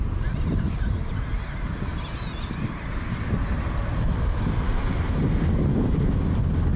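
Red-Kid 1/12-scale 2WD electric RC truck driving over loose dirt, its motor and gears whining in uneven bursts of throttle, with wind rumbling on the microphone.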